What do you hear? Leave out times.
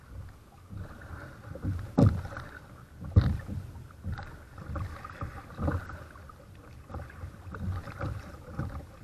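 Kayak paddling on a river: paddle blades dipping and pulling through the water in a loose rhythm, with water splashing and lapping along the hull.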